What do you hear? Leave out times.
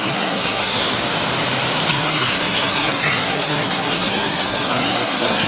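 Steady rush of a fast mountain river below, with a few faint, brief bird chirps.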